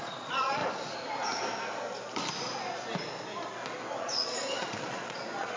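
Volleyballs being struck and bouncing on a wooden gym floor amid many voices, all echoing in a large gymnasium. Sharp ball impacts come at irregular moments, the loudest about two and a half seconds in, with a few short high squeaks.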